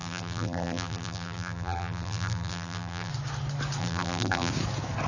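Several dogs running and chasing each other across a grass lawn: quick footfalls and scuffs of their paws, with scattered small ticks, over a steady low hum.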